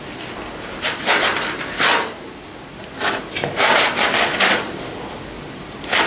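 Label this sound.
soil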